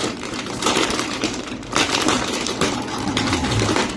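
Plastic wrapper of an Oreo snack pack crinkling and crackling in uneven bursts as hands handle it and work it open.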